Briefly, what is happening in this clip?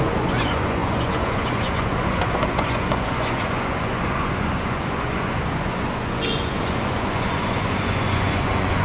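Steady outdoor background noise like road traffic running in the distance.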